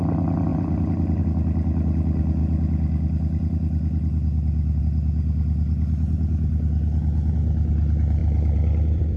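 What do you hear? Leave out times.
2021 Nissan Titan Pro-4X 5.6-litre V8 on a cold start through a true-dual Flowmaster Super 10 exhaust.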